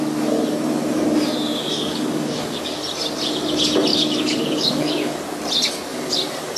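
Birds chirping: a brief whistled note about one and a half seconds in, then many short, high chirps in quick runs, over a steady low hum.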